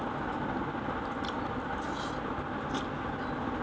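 Steady rumbling background noise, with a few soft clicks and squishes of hands mixing rice and curry on plates.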